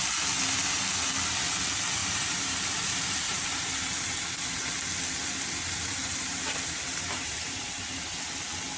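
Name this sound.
frying food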